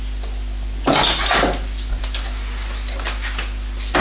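An interior door being unlatched and opened: two loud short clacks a little after a second in, a faint click, then another clack just before the end, over a steady low hum.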